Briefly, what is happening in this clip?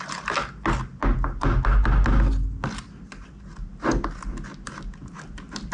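Slime being stretched, folded and squished, giving rapid wet clicks and pops.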